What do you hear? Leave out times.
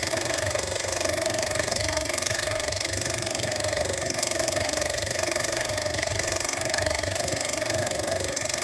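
A steady mechanical whir with a fast, even clatter over a constant hum, unchanging throughout.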